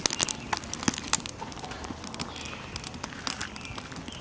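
Wood campfire crackling in a metal fire ring: many sharp, irregular pops and snaps over a low hiss.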